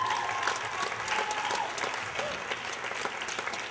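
Audience applauding at the end of a scene, a dense patter of many hands clapping. A voice calls out a held cheer over it in the first two seconds.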